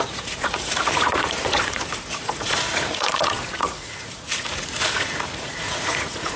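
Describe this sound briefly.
Hands dunking and crumbling a handmade charcoal-and-sand ball in a tub of water: splashing and sloshing.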